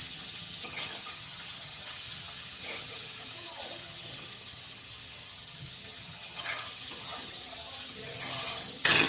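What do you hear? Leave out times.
Spiced elephant foot yam pieces frying in mustard oil in a metal kadhai, sizzling steadily while a flat metal spatula stirs and scrapes them against the pan.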